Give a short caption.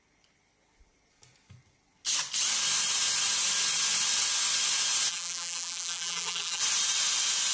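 Cordless drill running at full speed, cutting into wood with a carbon steel countersink drill bit.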